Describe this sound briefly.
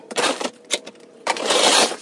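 Expanded clay pebbles (Hydroton) rattling and crunching in irregular bursts as they are scooped and poured into the plastic net pots of a hydroponic bucket lid, with a faint steady hum underneath.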